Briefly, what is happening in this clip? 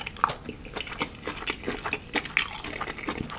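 Close-miked crunching and chewing of breaded deep-fried shrimp: a dense run of sharp crunches.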